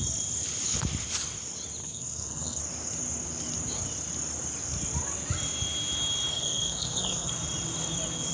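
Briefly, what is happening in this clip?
Steady, high-pitched insect chorus.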